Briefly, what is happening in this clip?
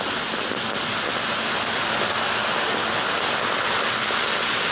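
A fizzy soft drink poured from a bottle into a cup: the pour and fizz swell into a steady hiss.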